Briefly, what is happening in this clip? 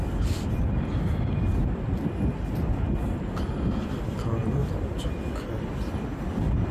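City street ambience: a steady low traffic rumble with the voices of passersby.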